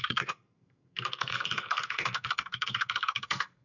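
Typing fast on a computer keyboard: a short run of keystrokes, a pause of about half a second, then a longer rapid run of keystrokes ending in one sharper keystroke.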